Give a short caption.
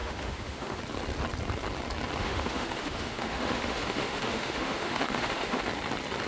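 Heavy rain pelting a concrete rooftop, with runoff pouring off a roof edge and splashing down.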